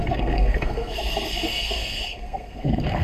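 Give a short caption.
Scuba diver breathing through a regulator underwater: short hissing inhalations from the regulator alternate with longer spells of exhaled bubbles bubbling out, about five breaths in all.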